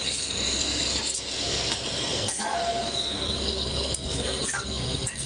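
Metal spatula stirring chicken curry and tomatoes in a steel kadhai, with several short scrapes against the pan, over a steady low rumble and hiss. A brief horn-like tone sounds about two and a half seconds in.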